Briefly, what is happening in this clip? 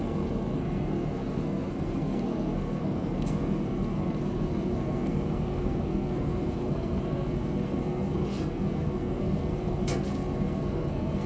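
Inside the cabin of a Mitsubishi Fuso Aero Midi MK bus, its 6M61 straight-six diesel running under load on the road, the engine note rising and falling.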